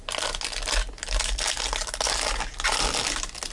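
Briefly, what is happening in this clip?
Foil wrappers of 2016 Bowman Draft baseball card packs crinkling and tearing as they are ripped open by hand, in irregular bursts.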